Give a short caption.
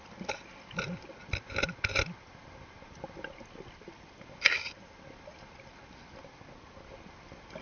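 Muffled water sloshing and bubbling, heard with the microphone under shallow seawater, broken by irregular knocks.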